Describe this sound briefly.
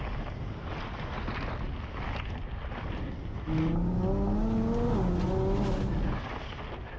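Nissan GT-R R35 twin-turbo V6 accelerating hard, heard from inside the cabin: four pulls in which the engine note climbs and drops back at each gear change. Between the pulls there is a steady rushing of wind and tyre noise from a mountain bike running fast down a dirt trail.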